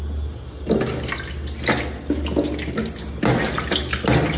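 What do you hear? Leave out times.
Tap water running into a steel bowl of cut rohu fish in a stainless steel sink as the pieces are rinsed and rubbed by hand.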